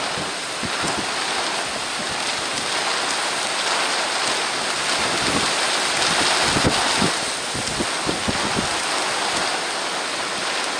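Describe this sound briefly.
Steady rain pouring down with wind.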